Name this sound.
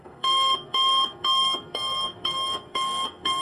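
phone alarm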